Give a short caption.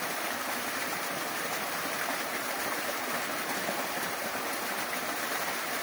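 Small waterfall cascading down a rock face and splashing into a shallow pool: a steady rush of falling water.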